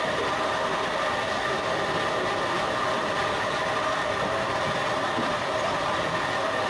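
A loud, steady mechanical drone with several unchanging tones over a noisy hiss, which cuts in suddenly.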